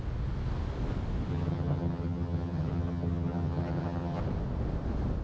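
Steady wind rushing over the microphone with road noise from a car driving along a street.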